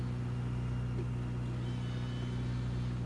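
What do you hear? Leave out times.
Fishing boat's engine running steadily, a constant low drone.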